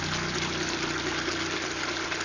Linkou Dist., New Taipei City - Farmland
Stream, Farmland, Irrigation waterway
Sony PCM D50